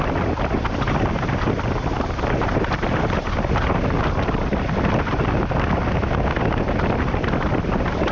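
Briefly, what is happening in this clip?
Steady wind rushing over the microphone of a camera on a moving KTM 1190 Adventure motorcycle, with the bike's engine running underneath.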